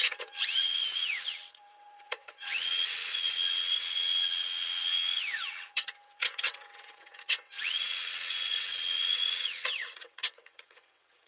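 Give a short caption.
Handheld electric router routing chambers in a wooden guitar body.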